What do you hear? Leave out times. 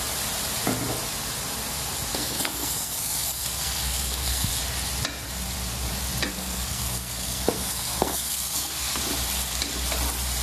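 Yellow noodles and beef sizzling in a hot wok while a wooden spatula stirs and tosses them, with occasional knocks and scrapes of the spatula against the pan.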